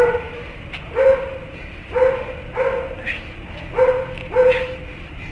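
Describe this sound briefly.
A dog barking repeatedly.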